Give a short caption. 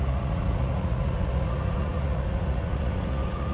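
CAT 938G wheel loader's diesel engine running under load while it drives a front-mounted two-stage snowblower, with a steady rush of blower noise over the engine.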